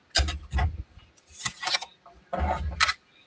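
Knocks and clatter of a stamp cut-and-emboss die-cutting machine being set in place and its clear plastic cutting plates handled, a short burst of noise about once a second.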